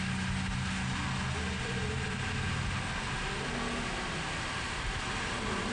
Soundscapes > Urban
On the Battello Boat while Approaching - Biennale Exhibition Venice 2025
On the boat from the train station to the exhibition. The boat is a classic Venice bus boat called "battello". The Battello is approaching to let people go out. Sound recorded while visiting Biennale Exhibition in Venice in 2025 Audio Recorder: Zoom H1essential